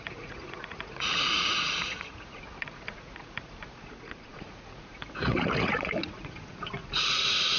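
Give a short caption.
Scuba diver breathing through an open-circuit regulator underwater.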